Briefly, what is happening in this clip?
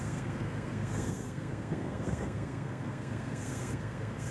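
ACE 14XW hydra crane's diesel engine running as the crane drives along a road, heard from on board along with road and wind noise.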